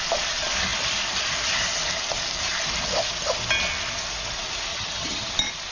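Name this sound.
frying food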